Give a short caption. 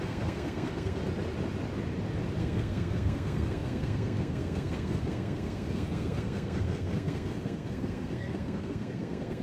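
Heavy freight train's cars rolling past close by.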